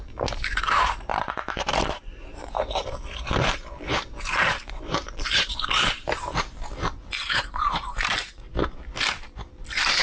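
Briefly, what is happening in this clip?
Close-miked crunching and chewing of moulded coloured ice, with sharp bites and crunches coming irregularly and in louder clusters.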